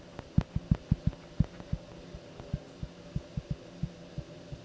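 Stylus tapping and knocking on a tablet surface during handwriting: a rapid, irregular series of dull taps, thickest in the first two seconds and thinning out after. A faint steady electrical hum runs underneath.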